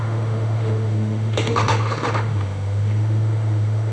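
A metal spoon is set down into a glass tumbler of iced drink. It clinks against the glass and ice several times in quick succession about halfway through, over a steady low hum.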